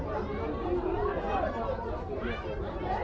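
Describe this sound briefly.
Several people's voices chattering over one another, with no single clear speaker, over a steady low rumble.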